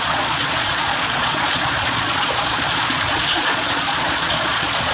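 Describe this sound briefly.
Water trickling and dripping from a rock overhang into a small grotto pool.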